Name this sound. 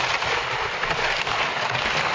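snow crunching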